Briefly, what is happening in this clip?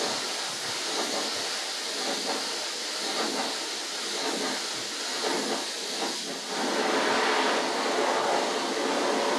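Paint sprayer hissing steadily as camouflage green is sprayed onto a model jet.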